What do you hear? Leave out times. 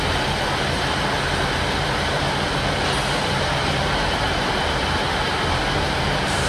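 Diesel multiple unit engines running steadily under a station roof.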